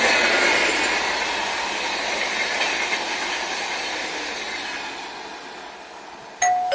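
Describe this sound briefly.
Express passenger train of red-and-grey coaches behind a WAP-4 electric locomotive running through at speed.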